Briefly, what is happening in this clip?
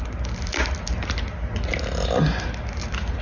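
Silicone mold being flexed and peeled off cured epoxy resin, soft rubbery rustling with a few sharp snaps as the resin pulls free.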